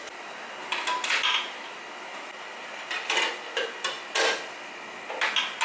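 Plastic clicks and clacks of a CD being handled and loaded: a jewel case being opened and a portable CD boombox's top lid snapping open and shut. There are several sharp clicks, the loudest about two-thirds of the way in.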